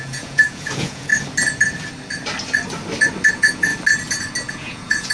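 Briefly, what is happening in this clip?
Small livestock bells on a flock clinking irregularly at one bright pitch.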